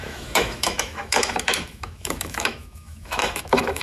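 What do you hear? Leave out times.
Irregular metallic clicks and clinks of a wrench and hands working a 9/16-inch bolt out of a Harley-Davidson Electra Glide's front end, the strokes coming in short clusters with brief gaps.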